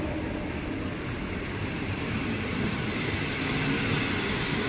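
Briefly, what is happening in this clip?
Intercity passenger coaches rolling past as a train pulls away, a steady rumble of wheels on rail.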